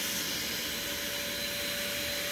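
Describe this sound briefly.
A vacuum cleaner motor spins up and runs with a steady whine, driving a Lego single-piston vacuum engine with a 3D-printed roots-style supercharger on a cold start.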